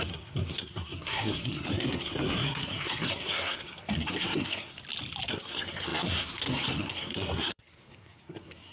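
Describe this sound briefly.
Sea water sloshing and splashing against the hull of a small outrigger boat, with scattered knocks and bumps from the boat.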